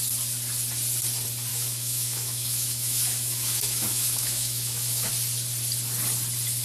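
Steady hiss over a low hum, with a few sharp clicks and a wet knock, the loudest about three and a half seconds in, as a hand shifts the fish in the container.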